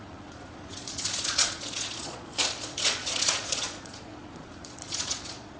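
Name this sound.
card pack wrapper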